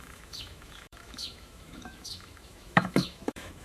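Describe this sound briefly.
Cleaver chopping turmeric on a wooden chopping board.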